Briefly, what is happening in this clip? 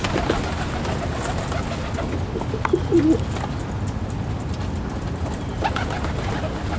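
Domestic pigeons cooing softly now and then, with a few sharp knocks.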